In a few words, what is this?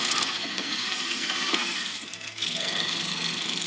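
toy claw machine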